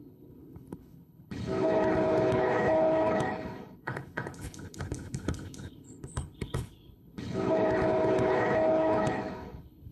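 Train horn sounding twice, each blast about two seconds long, a steady chord of several tones over a low rumble. Sharp clicks and taps are scattered between the blasts.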